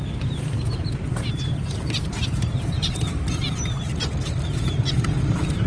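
Small cage birds chirping: many quick, high, thin chirps overlapping, over a steady low rumble.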